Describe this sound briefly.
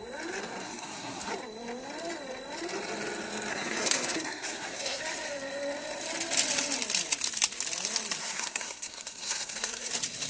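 Electric RC rock crawler's 550 brushed motor and gearbox whining, the pitch rising and falling as the throttle is worked.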